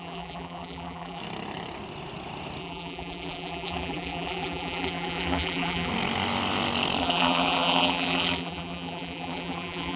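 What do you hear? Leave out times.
Tuned Honda GX200 single-cylinder four-stroke kart engines running laps, their revs rising and falling as the karts accelerate out of and brake into corners.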